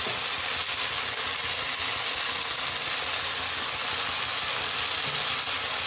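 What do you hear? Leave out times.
Onions, tomatoes and green peas sizzling as they fry in oil in a kadhai.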